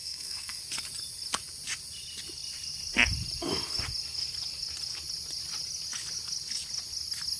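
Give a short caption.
Insects chirring steadily in a dense, pulsing chorus.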